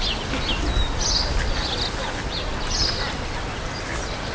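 Outdoor park ambience: a bird repeating a short, high chirping phrase about every second and a half, over a steady low rumble.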